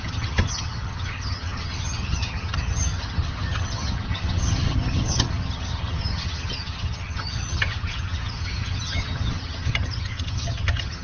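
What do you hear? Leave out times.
Small birds chirping faintly and repeatedly over a steady low rumble.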